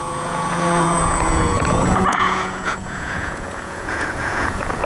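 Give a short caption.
Electric RC Cap 232's brushless motor and 9x4 propeller buzzing as the plane flies past.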